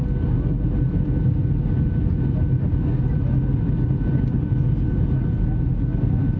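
Steady roar of a Boeing 757-200's engines and airflow heard inside the passenger cabin beside the wing on approach to land, with a faint steady whine over it.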